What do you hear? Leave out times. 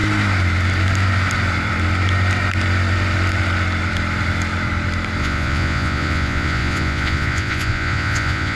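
Quad bike (ATV) engine running under a rider on a muddy track, heard from on board.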